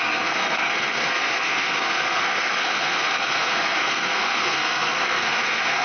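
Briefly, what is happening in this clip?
Steady, dense applause from a chamber full of members of parliament, going on without a break.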